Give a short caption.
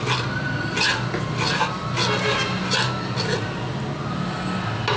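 Spoon scraping a hog intestine against a wooden cutting board in repeated irregular strokes, with sharp scrapes and taps of metal on wood, stripping the inner lining to make sausage casing.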